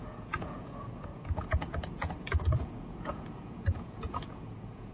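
Typing on a computer keyboard: a dozen or so separate keystrokes at an uneven pace.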